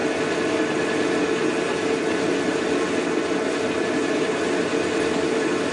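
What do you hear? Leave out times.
Metal lathe running, its tool turning down a spinning phosphor bronze (B101) bar.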